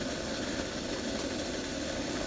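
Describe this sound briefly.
Steady low mechanical hum.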